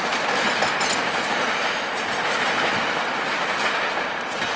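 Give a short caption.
Stainless-steel passenger cars of a departing train rolling over rail-yard switches, steel wheels clattering and slowly fading as the rear car draws away.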